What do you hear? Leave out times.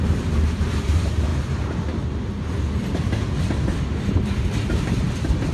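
BNSF diesel freight train passing.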